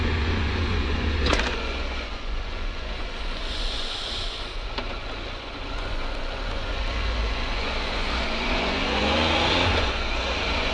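Triumph Tiger 1200's three-cylinder engine running on the move, over a steady low rumble of road and wind noise picked up by a helmet camera. Near the end the engine note rises twice as the bike accelerates, with a brief dip between the two rises that fits a gear change.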